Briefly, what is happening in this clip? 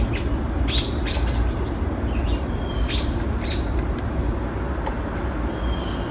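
Pileated woodpecker pecking at a tree trunk: irregular sharp knocks in short loose clusters with pauses between, over other birds chirping and a steady high insect drone.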